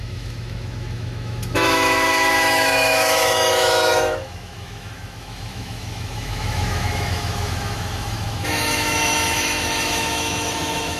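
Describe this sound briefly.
Horn of Union Pacific GE C45AH locomotive 8193 sounding a grade-crossing sequence.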